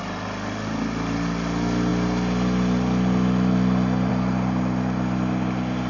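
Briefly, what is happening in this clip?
8 hp Honda four-stroke outboard motor running steadily under way, pushing a small open boat.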